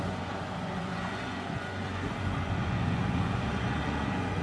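Diesel engines of a Kubota combine harvester and a farm tractor running steadily.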